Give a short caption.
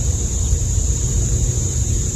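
Steady outdoor insect chorus, a continuous high-pitched buzzing trill that does not change, over a low background rumble.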